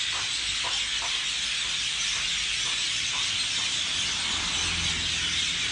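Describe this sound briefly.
Dense, steady chorus of high-pitched calls from the tree canopy.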